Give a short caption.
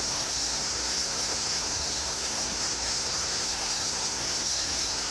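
Summer cicada chorus: a steady, high-pitched sizzling hiss that holds unchanged throughout.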